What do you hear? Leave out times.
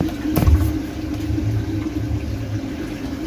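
Steady low background hum.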